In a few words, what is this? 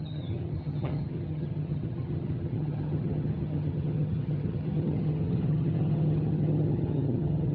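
vehicle engine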